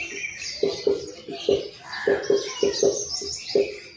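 Marker pen writing on a whiteboard: a run of short squeaks and scratchy strokes as each letter is drawn.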